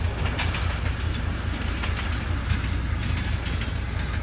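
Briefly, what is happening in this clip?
A ČD class 749 'Bardotka' diesel locomotive hauling a passenger train away. It has a deep, regular engine throb, and the coaches' wheels click over rail joints. The whole sound fades steadily as the train recedes.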